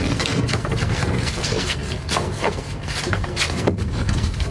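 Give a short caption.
Handling noise from a small fibreglass boat being carried and eased into place by several people: shuffling footsteps on concrete, scuffs and scattered knocks of the hull, over a steady low rumble.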